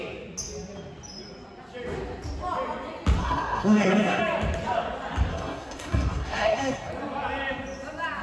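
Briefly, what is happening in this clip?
Basketball bouncing now and then on a hardwood gym floor, heard amid voices talking and calling out, all echoing in a large gym.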